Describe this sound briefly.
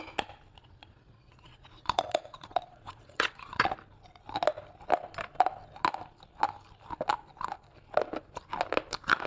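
Close-up chewing of broken fired-clay shards: crisp, rapid cracking and crunching in the mouth.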